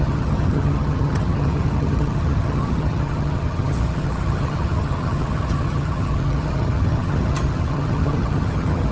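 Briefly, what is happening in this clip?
Electric overhead hoist running steadily as it lifts a cylinder head off a Cat 3406B diesel block: a continuous low hum, with a few faint clicks.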